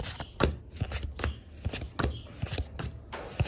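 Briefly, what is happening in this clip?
Pokémon trading cards being thumbed off a deck one at a time in the hand: a run of irregular soft flicks and card-on-card slides.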